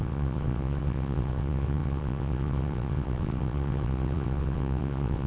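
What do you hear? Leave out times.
Inside the cabin of a Citroën C3 1.0, whose three-cylinder engine is cruising at high highway speed of around 150 km/h. There is a steady low engine drone under an even rush of tyre and road noise.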